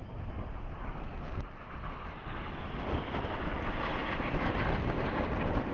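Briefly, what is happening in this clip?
BAE Hawk T1 jets of a formation display team flying overhead.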